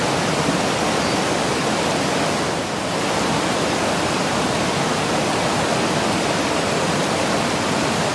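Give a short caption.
Steady rushing of a boulder-strewn mountain brook, water tumbling over and between rocks.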